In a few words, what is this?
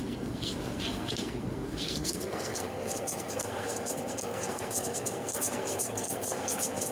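knitting needles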